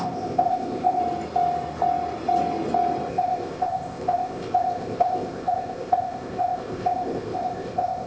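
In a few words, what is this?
level crossing alarm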